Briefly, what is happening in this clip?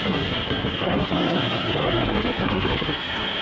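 John Deere 450C excavator's diesel engine and hydraulics working through a dig-and-dump cycle, with loose dirt clattering and thudding into a steel dump-truck bed.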